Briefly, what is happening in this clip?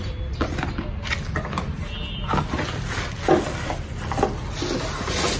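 Cardboard box and packaging being handled and opened.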